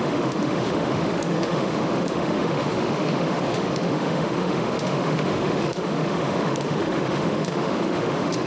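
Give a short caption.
Steady rush of fast-flowing stream water.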